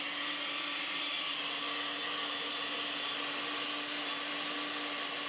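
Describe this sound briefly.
Countertop blender motor running steadily at high speed, whirring as it blends graphite in acetone to exfoliate it into graphene.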